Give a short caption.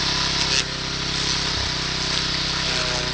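Small single-cylinder lawnmower engine on a homemade rotary mower, running steadily while its blade cuts down potato tops.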